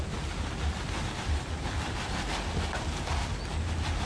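Steady low wind rumble on the microphone, with faint rustling and soft patters as organic fertilizer is poured from a plastic sack onto garden soil.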